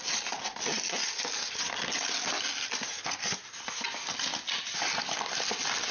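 Hands unpacking a box: steady rustling with many quick, irregular clicks and clatters of cardboard and plastic packaging being handled.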